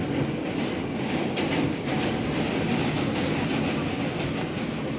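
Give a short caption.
R160 subway train heard from inside the car while running at speed.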